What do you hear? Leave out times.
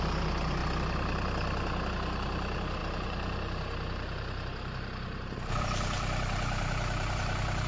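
Tractor engine idling steadily, its sound changing abruptly a few times.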